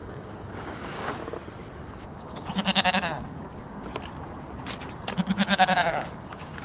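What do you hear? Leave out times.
Goats bleating.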